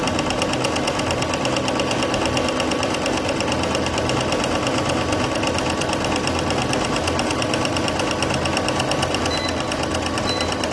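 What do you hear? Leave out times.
Electric motor of a countertop appliance running steadily, a fast even whirr with a fine rhythmic rattle.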